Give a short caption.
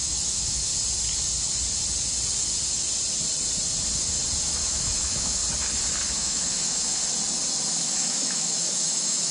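A steady high-pitched hiss.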